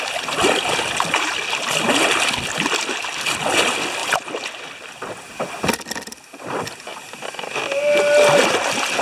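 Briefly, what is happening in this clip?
Double-bladed paddle strokes in river water, splashing and dripping as the blades dip and pull on alternate sides to drive a canoe along steadily.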